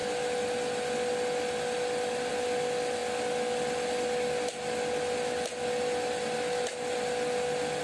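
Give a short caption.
Air-cooled chiller with twin-screw R134a compressors running under load: a loud, steady machine drone with a strong constant whine.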